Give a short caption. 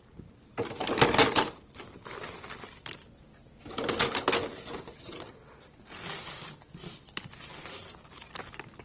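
Hard bone-shaped dog biscuits clattering and crunching.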